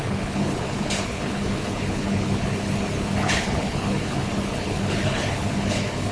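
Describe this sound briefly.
Steady hum of a commercial kitchen, with lit gas burners under the pans, broken by about four sharp metal clinks of stainless-steel pans and a tray as spaghetti is tipped into a sauté pan.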